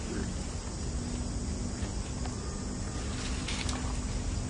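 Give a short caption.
Steady high-pitched insect chorus.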